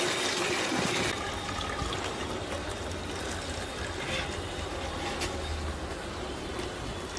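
Fresh milk poured in a steady stream from a large aluminium can into a steel milk can.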